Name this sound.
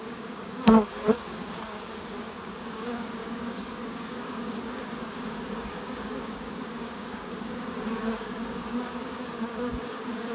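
honey bee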